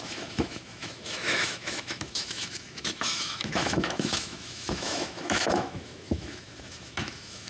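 Paper rustling and light handling noises as a picture-book page is turned, with the loudest rustles about three and a half and five and a half seconds in.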